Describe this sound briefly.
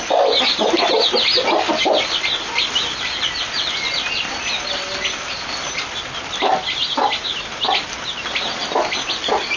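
Chicks peeping constantly in short high cheeps.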